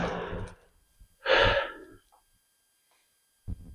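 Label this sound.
shotgun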